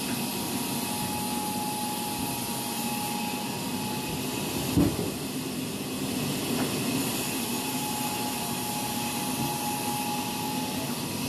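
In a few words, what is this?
band saw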